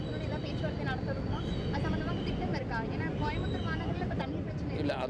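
Speech throughout over a steady low background rumble; a man's voice comes in close and clear near the end.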